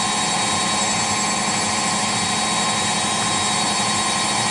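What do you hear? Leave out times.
Ariston front-loading washing machine in its spin cycle with an unbalanced test load, the drum spinning fast with a steady motor and drum whine.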